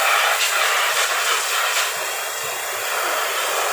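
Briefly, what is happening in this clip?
Steady hiss of a pressure washer's water jet spraying.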